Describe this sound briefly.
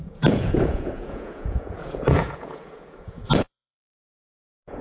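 Fireworks salute shots going off from a launcher.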